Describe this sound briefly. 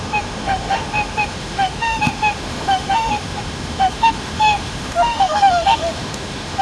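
A flock of swans calling: many short honking calls overlapping one another.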